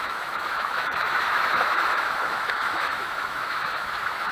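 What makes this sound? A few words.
sea waves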